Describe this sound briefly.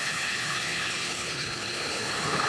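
Electric heat gun running steadily, a whirring fan rush with a steady whine over it, as it shrinks heat-shrink butt connectors on wiring.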